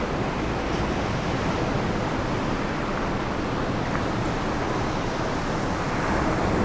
Henrietta St, Whitby, UK - foreground ... rock pipits ... background ... receding tide ...
foreground ... rock pipits ... background ... receding tide ... lavalier mics clipped to sandwich box ... turned towards boulders and low cliff ... distant zeeps from rock pipits ...